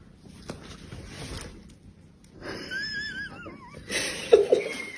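A cat's wavering, wheezy whine that wobbles and falls in pitch about halfway through, with breathy noises around it.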